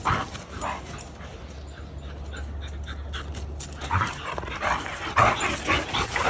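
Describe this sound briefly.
An Irish wolfhound and a German shepherd playing together.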